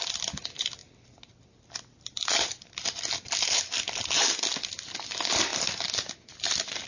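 Foil wrapper of a 2015 Panini Crown Royale football card pack being torn open and crinkled by hand as the cards are pulled out, in irregular bursts of crinkling, the loudest about halfway through.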